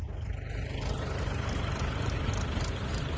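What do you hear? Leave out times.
Tractor diesel engines running steadily under load as a John Deere 5045 pulls a potato harvester, with a heavy low rumble and the clatter of the digging machinery.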